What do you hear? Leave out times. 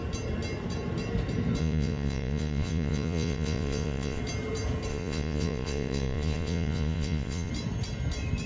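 Amtrak passenger cars rolling past on the rails.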